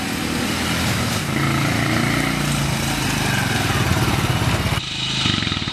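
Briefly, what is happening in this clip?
Small step-through motorbike engine running as it rides up, growing louder as it nears.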